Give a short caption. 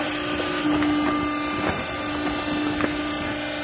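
Vertical hydraulic baler's electric motor and hydraulic pump running with a steady hum while the press plate compresses old clothes.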